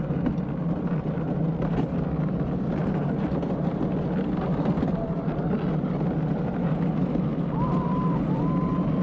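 Gravity luge cart rolling fast down a concrete track, its wheels giving a steady, loud rumble with wind on the microphone. Two brief, faint high tones come near the end.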